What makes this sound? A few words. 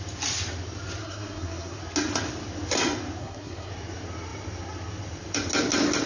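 ladle stirring pot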